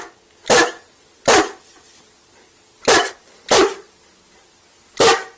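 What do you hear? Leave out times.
Large dogs barking: first a run of deep, echoing barks.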